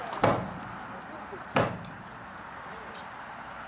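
Two loud, sharp blows of a hand demolition tool striking the house's wooden framing, about 1.3 seconds apart, each dying away quickly.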